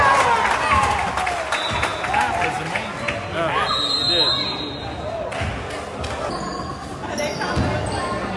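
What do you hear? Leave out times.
Basketball game in a gymnasium: a ball bouncing on the hardwood court among players' and spectators' shouts and chatter, with a few short high-pitched squeaks.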